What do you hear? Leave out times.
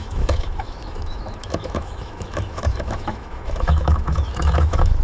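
Eurasian siskins feeding on a wooden bird feeder, their beaks and feet making quick irregular taps and clicks on the seed dish and perches, over a steady low rumble.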